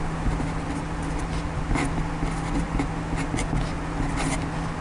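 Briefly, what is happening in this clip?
Pen tip scratching across lined notebook paper as cursive handwriting goes on, a quiet run of short, irregular strokes with small pauses between words.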